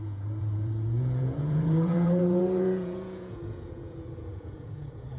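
Ferrari Testarossa's flat-twelve engine accelerating past, its note climbing in pitch and getting louder to a peak about two seconds in, then dropping in pitch and fading as the car pulls away.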